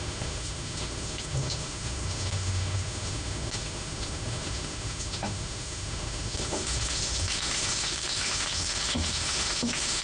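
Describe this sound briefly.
Chopped onion sizzling in hot oil in an enamelled steel paella pan, a steady crackle of small pops.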